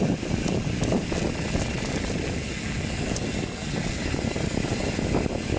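Mountain bike running down a rough downhill trail: a steady low rumble with frequent small knocks and rattles.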